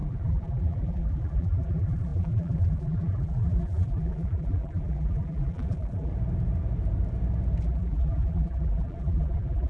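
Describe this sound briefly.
Car driving on a paved road, heard from inside the cabin.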